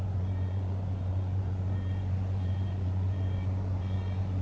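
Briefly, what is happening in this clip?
Leonardo AW139 helicopter idling on the ground during an engine run, its twin Pratt & Whitney PT6C-67C turboshafts running and rotors turning. It makes a steady, unbroken low drone. Faint, short high-pitched beeps come and go over it.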